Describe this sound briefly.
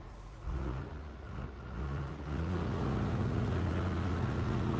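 Diesel engine of a timber-laden Tata 4x4 truck pulling up a steep, muddy slope.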